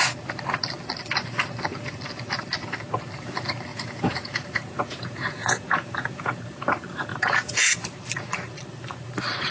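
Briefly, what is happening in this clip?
Close-miked eating of spicy stir-fried instant noodles with cheese: repeated slurps and chewing.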